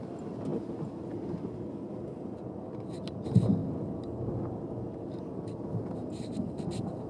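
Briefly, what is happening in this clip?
Car heard from inside the cabin driving slowly on a rough, broken road surface.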